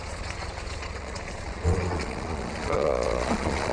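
Pickup truck engine running low and steady, then pulling harder under throttle about two seconds in as the truck climbs out of a muddy rut, with a brief louder rough noise about three seconds in.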